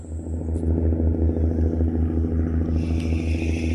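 Johnson 10 hp outboard motor running under way, a steady drone with an even low throb that builds over the first second. A higher hiss joins about three seconds in.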